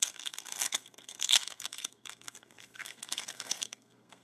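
Foil trading-card pack wrapper crinkling and tearing as a pack of 2011 Topps Chrome baseball cards is opened by hand, in quick irregular bursts that stop about three and a half seconds in.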